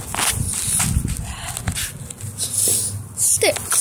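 Footsteps and handling noise on sandy ground: a string of irregular soft clicks and scuffs, with a short voice sound near the end.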